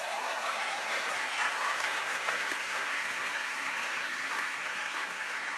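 Audience applauding, breaking out suddenly and tapering off near the end.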